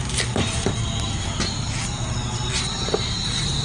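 Tomato being cut on the curved blade of a boti, a few short soft clicks about half a second in and once near the end. A steady high insect drone runs underneath.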